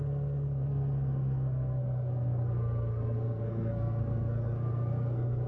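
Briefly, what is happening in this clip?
Motorcycle engine running while riding.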